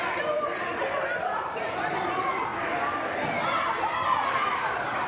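Small crowd of children and adults chattering and calling out at once, many voices overlapping, echoing in a gymnasium.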